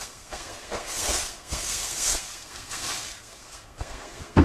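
Clear plastic wrapping crinkling and rustling in uneven bursts as a tripod in its carry bag is pulled out of it, followed by a short thump about four seconds in.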